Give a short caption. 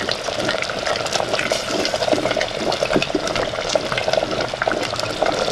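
Thick shallot-and-jaggery rice kanji bubbling and simmering in a clay pot over a wood fire, a dense hiss full of small pops and crackles.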